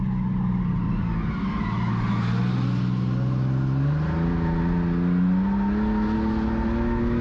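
Ford Falcon drift car's engine under load, its pitch dropping just after the start, then climbing steadily through the second half as the revs rise, with tyres squealing as the car slides.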